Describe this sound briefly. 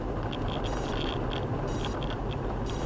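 Vehicle driving on a dirt road, heard from on board: a steady engine drone with tyre and road rumble.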